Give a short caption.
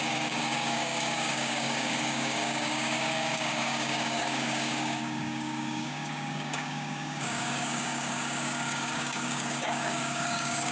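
Compact tracked excavator's diesel engine running steadily as its mast-mounted hydraulic drive head screws a ground-screw anchor into hard ground, with a higher note wavering up and down over the engine.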